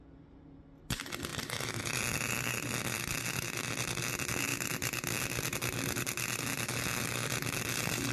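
Harbor Freight Flux 125 flux-core wire-feed welder arc crackling steadily, starting suddenly about half a second in and stopping near the end, as it welds a nut onto a broken exhaust stud.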